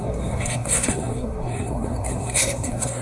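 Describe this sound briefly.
Yarn and a plastic weaving needle rubbing and scraping against a cardboard loom as hands weave.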